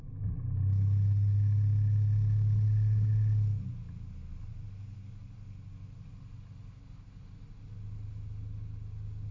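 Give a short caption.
Tow boat's engine pulling a barefoot water skier off the boom.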